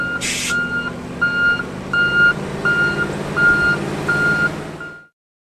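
A Tucker Snowcat's backup alarm beeps at one steady pitch, about nine times at an even pace, over the low running of its Chrysler 318 V8. The sound cuts off suddenly near the end.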